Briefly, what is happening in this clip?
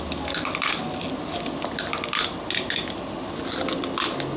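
Kitchen food-preparation handling sounds: a string of irregular sharp clicks and crunches.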